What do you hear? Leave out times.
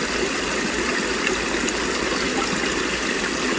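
Steady rush of running water from a nearby stream, with no breaks or separate events.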